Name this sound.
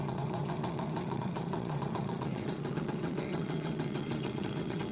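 motorcycle engine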